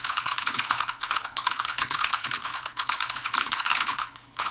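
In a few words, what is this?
mechanical keyboard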